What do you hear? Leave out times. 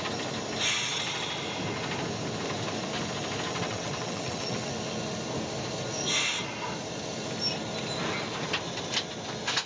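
Diesel locomotive running as the train rolls along the track, heard from the outside walkway beside the engine hood.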